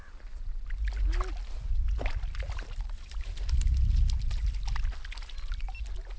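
Canal water flowing and splashing under a steady low rumble, with scattered small clicks and a few brief high calls.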